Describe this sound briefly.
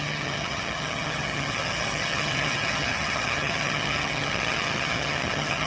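Boeing 737-800's CFM56-7B turbofan engines running at taxi power: a steady jet whine with several high tones over a rushing noise. It grows slowly louder as the airliner approaches.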